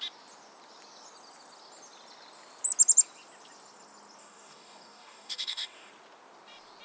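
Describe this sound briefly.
Small birds calling: many short, high chips and a few brief trills scattered throughout, over a steady background hiss.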